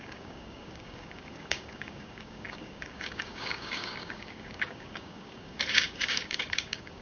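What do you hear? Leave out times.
Ragdoll cat crunching and chewing dry kibble: irregular bursts of sharp crunches.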